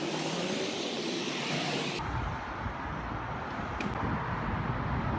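Road traffic passing on a busy multi-lane road, a steady rush of car and tyre noise, with one sharp knock near the end.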